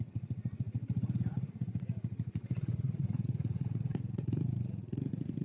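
Small motorcycle engine running at low speed, a rapid even putter, as it passes close by and moves off along a dirt path. Two sharp knocks about three and a half seconds in.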